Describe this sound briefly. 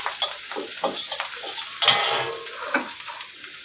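Minced ginger and garlic sizzling in hot oil in a wok, with a steady hiss and a spatula scraping and clicking against the wok as it stirs.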